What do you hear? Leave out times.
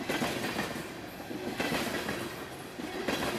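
Railroad tank cars of a freight train rolling past close by, the wheels clacking in a steady rhythm over the rail joints.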